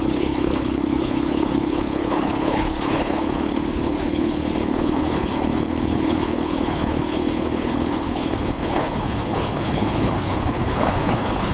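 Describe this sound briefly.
Honda XLR250 enduro motorcycle's single-cylinder four-stroke engine running under way. Its steady note drops out briefly several times before picking up again.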